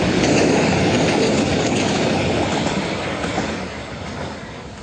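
Tren de la Costa electric commuter train passing close by, with the rumble of its wheels on the rails. The sound is loudest in the first couple of seconds and fades as the train moves away.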